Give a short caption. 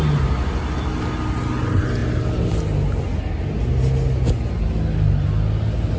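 Street traffic.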